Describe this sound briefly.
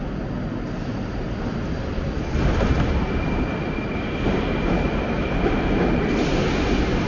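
Moscow Metro train running and getting louder.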